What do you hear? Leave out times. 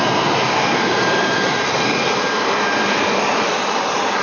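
Small electric leaf blower running steadily, air rushing out of its tube over a car's engine bay, with a thin high motor whine above the hiss.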